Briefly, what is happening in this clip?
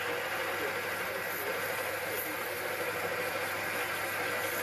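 Myford lathe running at a steady speed with a constant hum from its motor and drive while the tool is hand-fed into aluminium bar.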